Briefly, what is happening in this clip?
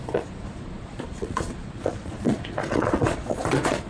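Paper and card pieces being handled on a craft table.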